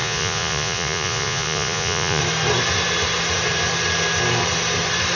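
Tilt-head stand mixer's motor running steadily at speed, a constant hum, as it beats egg yolks while oil is drizzled in slowly to form an emulsion.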